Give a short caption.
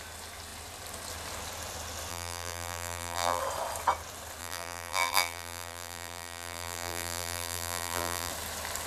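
Chicken breast fillets sizzling steadily in sauce in a nonstick wok.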